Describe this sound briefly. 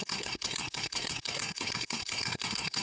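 Computer keyboard typing.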